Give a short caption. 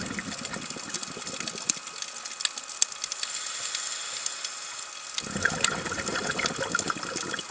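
Underwater sound of scuba exhalation bubbles.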